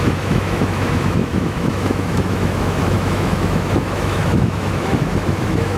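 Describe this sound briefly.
A fishing boat's engine running with a steady low hum, under the rush of water along the hull and wind buffeting the microphone.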